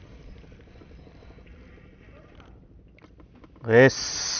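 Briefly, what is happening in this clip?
Angler fighting a hooked fish from a small wooden boat: faint clicks and handling noise from the rod and reel.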